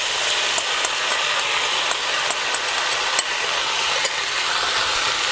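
Chili crab sauce sizzling in a hot oiled wok of stir-fried crab: the hiss starts suddenly as the sauce goes in and holds steady, with scattered small spatter pops. A low knock near the end.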